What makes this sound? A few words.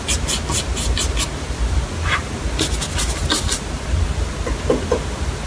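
paintbrush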